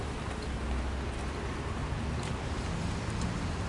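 Busy city street ambience: a steady low rumble of road traffic, with pedestrians' footsteps clicking now and then.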